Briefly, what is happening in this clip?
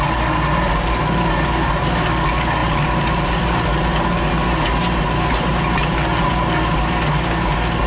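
Kubota L2501 tractor's three-cylinder diesel engine running steadily under load while it pulls a disc harrow through the soil.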